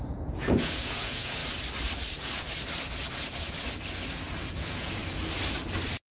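Sandpaper rubbed by hand over hardened body filler (Bondo) on a car's quarter panel: a run of quick back-and-forth scratching strokes. It starts about half a second in, just after a single knock, and cuts off suddenly near the end.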